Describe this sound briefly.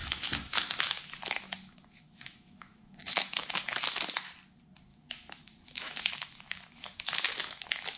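Plastic candy-bar wrapper crinkling in repeated bouts as it is handled, turned over and opened, with short pauses between handlings.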